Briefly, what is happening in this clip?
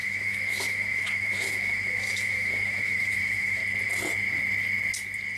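Close-miked eating: scattered wet clicks and smacks of chewing mushrooms and rice noodles, over a constant high-pitched whine and a low hum.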